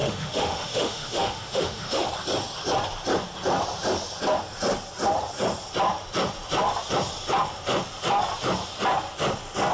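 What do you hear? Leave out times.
LNER B1 class 4-6-0 steam locomotive No. 61341 working slowly but steadily.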